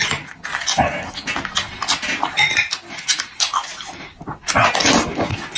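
Close-up eating sounds: wet chewing and lip smacks in quick irregular clicks, with a metal spoon scraping and clinking against a ceramic bowl of rice.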